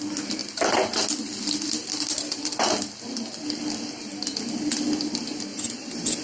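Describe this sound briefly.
Vermicelli cutlets shallow-frying in a non-stick pan, a steady crackling sizzle with a few louder knocks and clinks of cookware.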